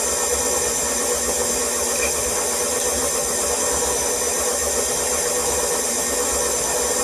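KitchenAid stand mixer running steadily, its paddle beating butter and sugar in the metal bowl.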